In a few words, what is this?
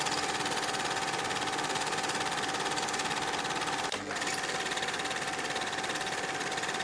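hum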